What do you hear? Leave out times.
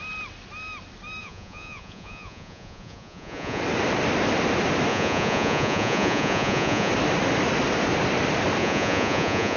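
Ocean surf breaking on a rocky shore.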